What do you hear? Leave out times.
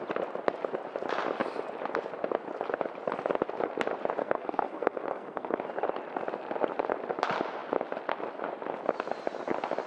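New Year's fireworks and firecrackers going off in many places at once: a dense, unbroken crackle of bangs.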